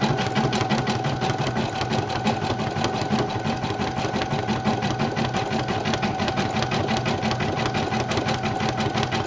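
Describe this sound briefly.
Brother BP1530L computerized embroidery machine stitching with rapid, even needle strokes.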